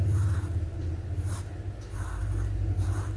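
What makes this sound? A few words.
pencil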